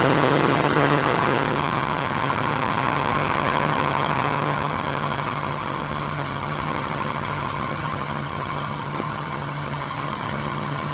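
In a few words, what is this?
heavy machinery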